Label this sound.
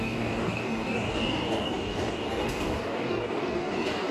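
subway train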